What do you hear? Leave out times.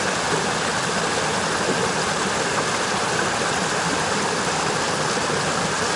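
Forest brook rushing steadily, its water tumbling downhill in an even, unbroken noise.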